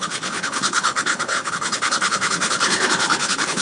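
Sharpie permanent marker scrubbing back and forth on sketchbook paper as a shape is coloured in solid. Faint, quick, even strokes.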